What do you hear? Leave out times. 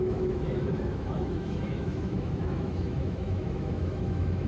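Electric suburban train running, heard from inside the carriage.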